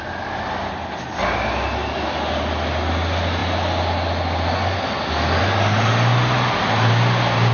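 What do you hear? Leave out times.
Heavy off-road trial truck engine running under load, revving up several times as the truck drives through the mud, with a high whistle gliding up and down above the engine note.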